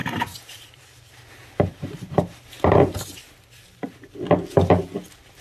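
Bushings and metal sleeves being pushed into a Cobb short shifter arm by hand, making a scattering of light knocks and clicks, the loudest about two and a half seconds in.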